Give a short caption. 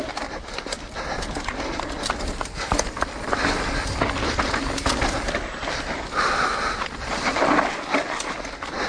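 Mountain bike ridden fast down a dry dirt and stone trail: knobby tyres rolling over the ground, wind on the microphone, and many quick clattering knocks from the bike over bumps.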